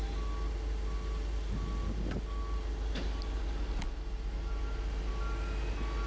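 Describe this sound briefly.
Tandem dump truck backing up, its backup alarm beeping steadily over diesel engine rumble.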